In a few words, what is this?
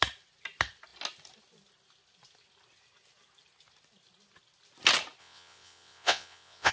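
chopping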